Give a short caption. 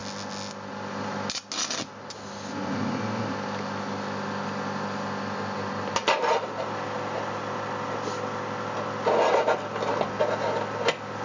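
TIG welding set humming steadily, with scattered clicks.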